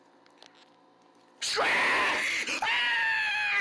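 A person's voice screaming in fright, starting suddenly about one and a half seconds in after a quiet stretch with a few faint clicks. It begins harsh, then settles into a held cry that sinks slightly in pitch and cuts off just before the end.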